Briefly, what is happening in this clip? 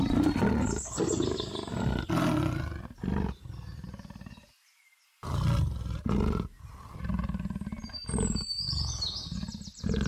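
Leopard calling in a long series of repeated roars and growls.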